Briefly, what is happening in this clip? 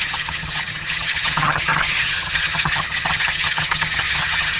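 Electric mountain bike riding uphill on a loose trail: a steady crackling of tyres over gravel and dirt.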